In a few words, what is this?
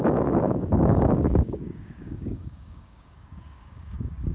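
wind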